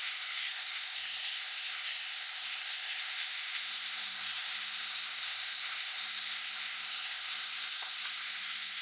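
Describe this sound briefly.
Small electric angle grinder with a sanding disc running steadily at full speed, its high motor whine mixed with the rasp of the disc sanding coconut shell and wood.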